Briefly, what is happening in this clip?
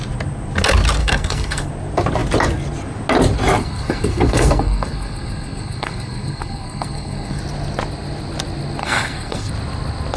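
Wooden shuttered door being shut and locked: a short scrape.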